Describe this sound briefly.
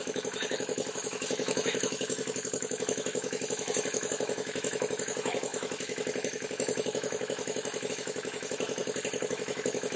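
An engine running steadily at a constant speed: an even hum that holds one pitch throughout, with a few faint clicks over it.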